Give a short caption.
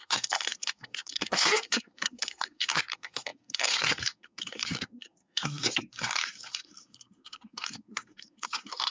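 Topps Gypsy Queen baseball cards being flipped through and shuffled in the hands close to the microphone: a busy run of quick irregular clicks and rustles of card stock sliding against card, broken by a few brief pauses.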